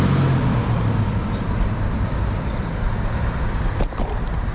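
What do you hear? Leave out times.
Road traffic heard from a moving bicycle: motor vehicles passing.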